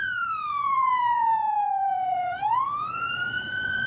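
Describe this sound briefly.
An emergency-vehicle siren wails in slow, even cycles. Each cycle climbs quickly, holds at the top.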